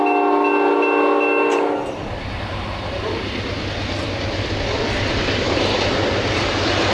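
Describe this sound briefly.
Amtrak Coast Starlight passenger train.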